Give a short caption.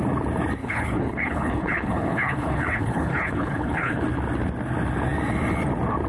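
A JLB Cheetah RC buggy running fast over a dirt field, heard from a camera riding on it as a steady rumble of drive and tyre noise.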